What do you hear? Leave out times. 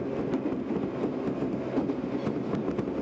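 Running noise inside a JR 415-series AC/DC electric multiple unit at speed: a steady rumble of wheels on rail, with the clickety-clack of rail joints passing under the car.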